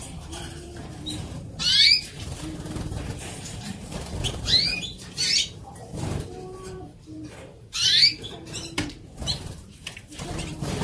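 Caged canaries fluttering and flapping their wings, with four short sliding chirps scattered through, the loudest about one and a half seconds in and again about seven and a half seconds in.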